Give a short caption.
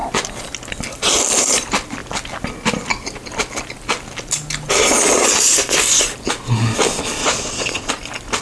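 Someone slurping curry ramyeon noodles.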